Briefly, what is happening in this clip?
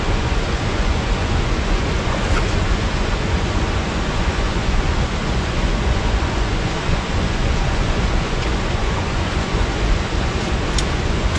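Steady wind noise on the microphone with water noise under it, heaviest in the low end.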